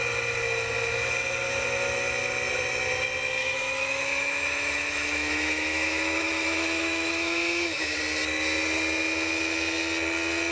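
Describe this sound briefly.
Suzuki GSX-R750L racing motorcycle's inline-four engine running hard at high revs, heard from on board the bike.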